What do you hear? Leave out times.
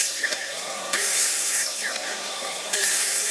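Power saws cutting Douglas fir framing lumber into blocks.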